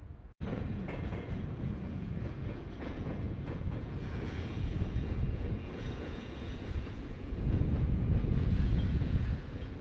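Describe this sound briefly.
A train running past on the station tracks, with the noise of its wheels on the rails.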